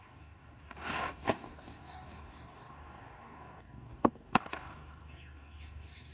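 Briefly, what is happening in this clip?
Cricket bat hitting leather cricket balls during batting practice.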